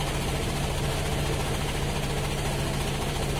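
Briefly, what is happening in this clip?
A boat's engine running steadily under way, heard on board: a constant low drone with a broad, even rushing noise over it.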